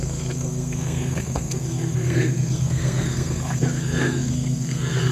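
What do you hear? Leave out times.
Channel catfish feeding at the surface of a pond: scattered soft splashes and slurps of water as they take food, over a steady low hum.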